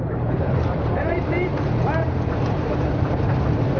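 Crowd of people talking at once, indistinct overlapping chatter, over a steady low rumble; it starts abruptly.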